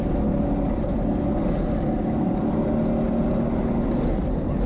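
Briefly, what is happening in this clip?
Toyota Tacoma rally truck's engine running hard at a steady pitch, heard inside the cab.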